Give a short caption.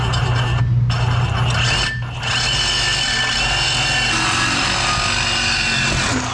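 Ridgid cordless reciprocating saw cutting through an old exhaust up pipe on a 7.3 Powerstroke diesel, running in long stretches with a steady whine and several brief stops.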